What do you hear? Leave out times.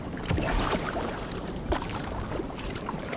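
Choppy sea slapping and splashing against a sea kayak's hull, in frequent short slaps, over steady wind buffeting the microphone.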